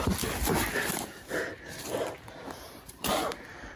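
A few sharp thuds, one just after the start and a louder one near the end, with faint scuffling on the forest floor between them during a struggle.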